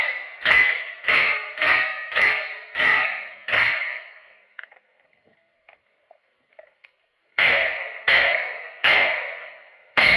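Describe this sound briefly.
Lever-action rifle fired in a quick string of about nine shots.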